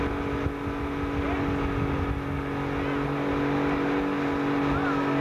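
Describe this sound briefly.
Motorboat engine running at a steady speed, a constant drone, with wind and rushing water noise.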